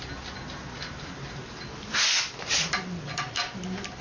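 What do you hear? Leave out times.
Metal hand tools on an engine: a socket ratchet clicking and tools clinking against metal in scattered short bursts, over a steady low hum.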